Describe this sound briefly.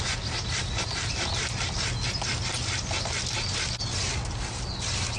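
Hand pruning saw cutting through a plum tree branch.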